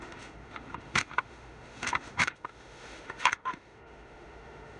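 A few short, sharp knocks and clicks from handling things on a workbench, in three pairs about a second apart, over a steady low hiss.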